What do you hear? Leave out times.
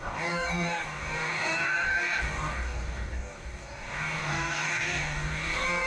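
Minimoto (pocket bike) engine heard from onboard, revving up and down lap after lap: its pitch climbs in long sweeps under acceleration and drops sharply several times as the throttle is closed for corners. A low wind rumble on the microphone runs underneath.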